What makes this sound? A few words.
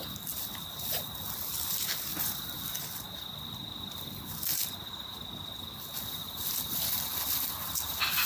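puppy footsteps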